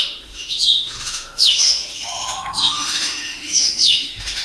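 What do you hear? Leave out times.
Birds chirping.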